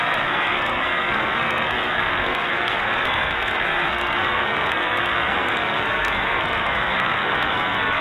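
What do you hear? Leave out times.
O.S. 49-PI Wankel rotary model engine running steadily in flight, heard through the onboard camera's microphone as a loud, harsh, saturated buzz with wind rush. Its pitch shifts only slightly.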